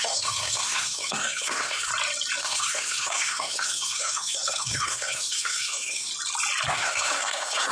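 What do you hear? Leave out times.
A crowded school of red tilapia thrashing at the water surface as they feed on pellets: a continuous churning splash with constant small slaps and plops.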